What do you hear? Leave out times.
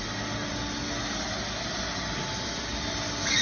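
A steady low hum.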